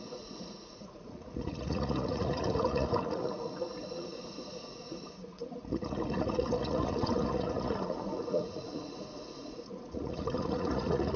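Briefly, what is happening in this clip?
Scuba diver breathing through a regulator underwater.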